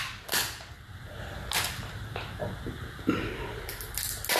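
King crab leg shell cracking as it is broken apart by hand: a sharp crack at the start, another half a second later and one near two seconds in, a few small clicks, then a loud crack near the end.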